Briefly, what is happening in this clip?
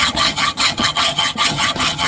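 Hacksaw cutting through metal conduit held in a pipe vise.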